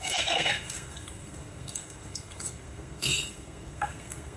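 A metal fork cutting sticky rice cake against a ceramic bowl: a short scraping rustle near the start, a sharp click about three seconds in, and a fainter click just after.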